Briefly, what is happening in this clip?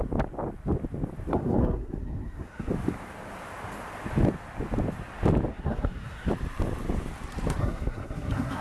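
Wind buffeting the microphone in irregular gusts, a low rumbling that rises and falls throughout.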